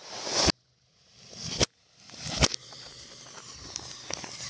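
Fireworks played in reverse: four bangs, each heard as a rising rush that cuts off abruptly, about a second apart. They are followed by a reversed crackling and hissing that swells through the second half.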